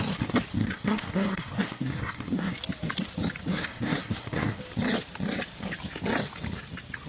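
Dogs play-growling while tugging on a toy: a steady run of short, low growls, several a second.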